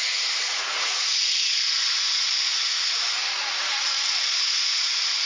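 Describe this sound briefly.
Excel Xlerator high-speed hand dryer running: a steady, loud rush of air as a hand is held under its nozzle.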